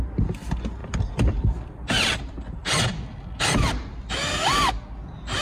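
Windshield cut-out winder being cranked to pull fiber line through the glass urethane: irregular ratcheting clicks and knocks. In the second half come several short, harsh squeals that rise and fall in pitch.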